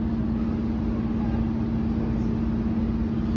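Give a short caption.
Diesel railcar under way, heard from inside the passenger cabin: a steady engine hum over the rumble of the wheels on the rails.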